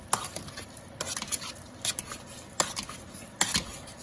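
Wire potato masher mashing soft boiled potatoes in a metal pot, with sharp clinks at irregular intervals where the masher strikes the pot.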